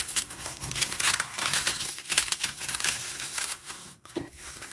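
Parchment paper laid over a diamond painting canvas crinkling and rustling as it is lifted and handled, dying down about four seconds in.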